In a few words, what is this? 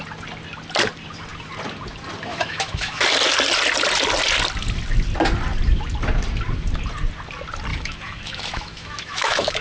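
water splashing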